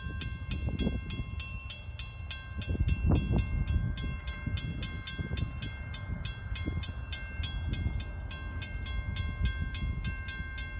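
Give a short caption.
Railroad crossing warning bell ringing rapidly and steadily, sounding because the signals have been activated for an approaching train. A low rumble runs underneath, with a couple of dull thuds.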